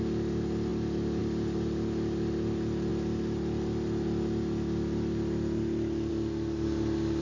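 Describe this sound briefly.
Motorboat engine running steadily under way, with a fast low pulsing and a slight shift in pitch part way through.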